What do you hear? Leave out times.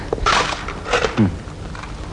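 A man's short breathy vocal sounds, gasps and sighs, mixed with a few sharp clicks.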